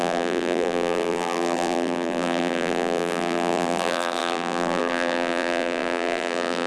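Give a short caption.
Several dirt-track race car engines running hard around the oval, their pitch rising and falling over one another as the cars accelerate down the straights and back off for the turns. The sound is loud and unbroken throughout.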